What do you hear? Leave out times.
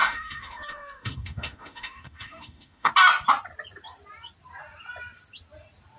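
Chicken calls.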